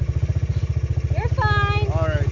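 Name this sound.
engine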